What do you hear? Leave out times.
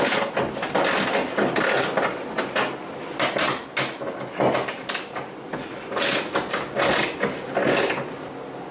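Socket ratchet wrench clicking in short repeated bursts, stroke after stroke, as it backs off the nuts on a hatch reinforcing plate.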